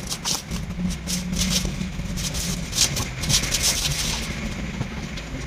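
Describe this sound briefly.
Clear plastic wrapping crinkling and rustling in irregular bursts as it is handled and pulled off a new scooter windshield.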